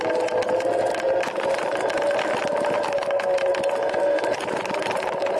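Dualtron Eagle Pro electric scooter's hub motors whining steadily while it cruises, the pitch drifting slightly with speed, over gusty wind buffeting on the microphone.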